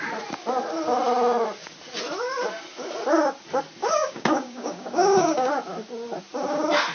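Two-week-old doodle puppies whimpering and squeaking, a string of short calls rising and falling in pitch, several overlapping at once.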